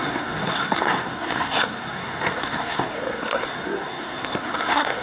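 A cardboard phone box being opened and handled by hand: irregular scrapes, taps and rustles of card, with a sharp click about three and a half seconds in.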